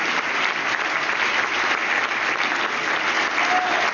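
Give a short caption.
Audience applauding: steady, dense clapping from a large seated crowd.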